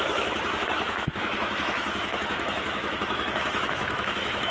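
A motor vehicle engine running steadily over the wash of a flooded street in heavy rain, with one sharp knock about a second in.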